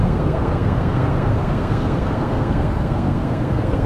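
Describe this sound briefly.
Honda ADV 160 scooter's single-cylinder engine running under way, with steady wind and road noise on the microphone.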